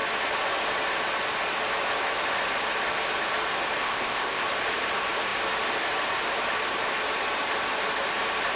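Steady rushing engine-bay noise from a 2000 Mercedes-Benz C230's supercharged four-cylinder engine idling with the air conditioning running, while the system is charged with refrigerant at the low-pressure port.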